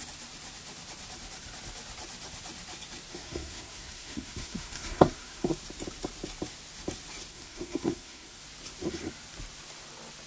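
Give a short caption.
Hands and small tools working on a CB radio's circuit board on a workbench.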